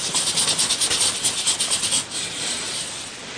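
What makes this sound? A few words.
handling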